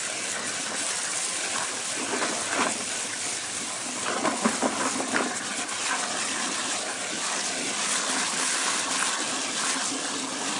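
Water from a garden hose spray nozzle gushing into a partly filled plastic 5-gallon bucket, a steady splashing fill that cuts off suddenly near the end.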